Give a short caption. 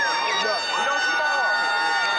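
Crowd of spectators talking and calling out at once, many voices overlapping.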